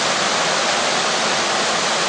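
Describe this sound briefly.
Small mountain stream cascading down a narrow waterfall over rocks: a steady, even rush of falling water.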